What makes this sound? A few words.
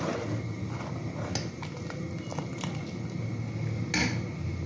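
spoon stirring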